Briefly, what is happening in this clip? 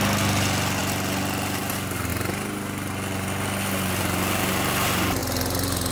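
Honda IZY walk-behind petrol lawnmower, a single-cylinder four-stroke, running steadily while cutting through long, deep grass. Its note dips briefly now and then as the thick grass loads the blade.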